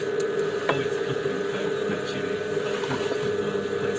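Electric potter's wheel running with a steady hum, with a couple of light clicks in the first second.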